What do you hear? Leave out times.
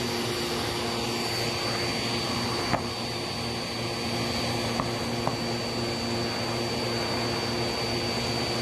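Vacuum cleaner running steadily with a crevice tool, a constant motor hum topped by a thin high whine. Scattered sharp clicks and crackles come as bits of debris are sucked up off the shag rug.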